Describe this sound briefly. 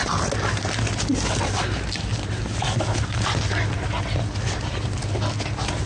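Dogs playing and chasing each other on grass: scuffling, paw thuds and panting, with a couple of brief vocal sounds, over a low steady hum.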